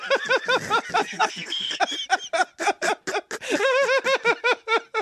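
People laughing hard: a long run of quick, rhythmic 'ha-ha' laughs.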